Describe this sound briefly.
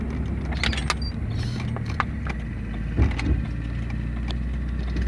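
Car engine and road noise heard from inside the cabin while driving at about 40 mph, a steady low rumble.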